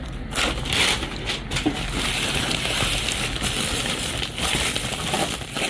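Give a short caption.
Plastic packaging crinkling and rustling as it is handled and unwrapped: bubble wrap and a zip-lock plastic bag, with irregular sharp crackles.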